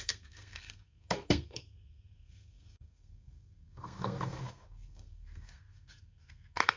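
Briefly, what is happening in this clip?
Toy packaging being crinkled and torn open by hand: irregular crackles and rustles.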